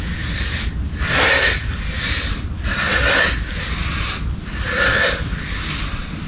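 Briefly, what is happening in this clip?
A man breathing hard through his nose and mouth while doing bodyweight squats.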